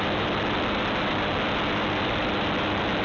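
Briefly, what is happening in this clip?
Motor and propeller of a Wilga model airplane in flight, heard through its onboard camera's microphone. It is a loud, unchanging rush of airflow noise with a faint steady hum of a few constant tones beneath it.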